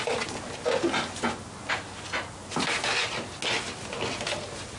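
A cardboard cereal box being batted, pushed and scraped across a tile floor by a kitten: irregular rustling, scraping and light knocks, busiest around the middle.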